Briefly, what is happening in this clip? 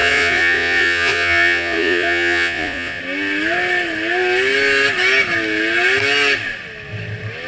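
2002 Yamaha SX Viper snowmobile's two-stroke triple engine under way.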